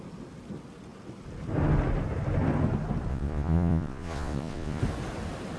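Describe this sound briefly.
Thunderstorm over rain.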